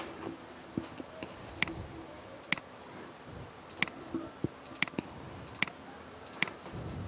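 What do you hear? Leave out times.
Computer mouse buttons clicking: faint, sharp single clicks at irregular intervals.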